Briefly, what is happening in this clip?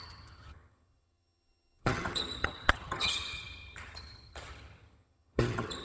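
Table tennis rally.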